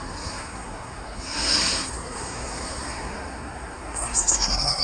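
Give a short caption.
Small birds calling and singing.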